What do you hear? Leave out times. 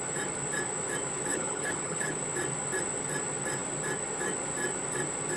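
Metal lathe running, turning a model engine's crankshaft held in an offset fixture while the crank webs are machined.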